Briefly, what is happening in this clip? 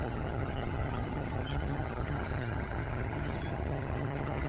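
Watco Australia diesel locomotive HL203 chugging along at low speed: a steady engine drone with a low rumble as it moves past and on down the track.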